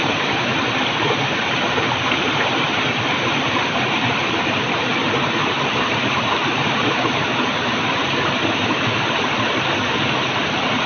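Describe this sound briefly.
Steady rush of flowing stream water.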